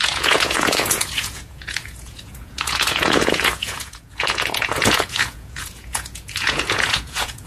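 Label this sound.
slime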